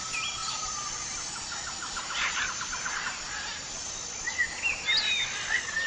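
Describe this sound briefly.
Several birds singing and chirping.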